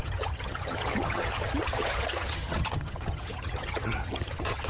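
Water lapping and splashing around a canoe at a rocky landing, with a few sharp knocks of gear and hull being handled. The loudest knocks come near the end.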